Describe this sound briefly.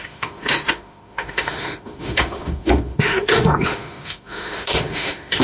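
Metal clinks and knocks from hand work on the alternator mounting in a car's engine bay.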